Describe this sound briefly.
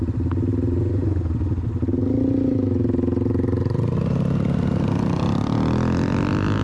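Honda Grom's small single-cylinder engine idling.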